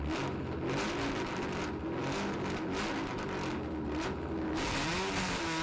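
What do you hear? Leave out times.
A rally-prepared hatchback's engine idles with rapid popping from the exhaust.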